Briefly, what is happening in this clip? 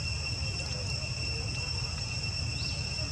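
Insects trilling steadily at one unchanging high pitch, over a low steady rumble, with a few faint ticks.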